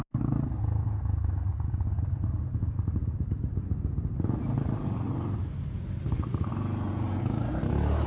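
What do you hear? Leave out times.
Bored- and stroked-up Honda CB100 single-cylinder four-stroke engine, enlarged to 200cc, running steadily under way on the road.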